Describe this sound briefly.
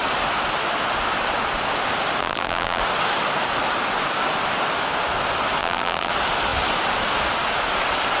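Steady wash of sea surf, an even rushing noise without a break, with wind rumbling on the microphone now and then.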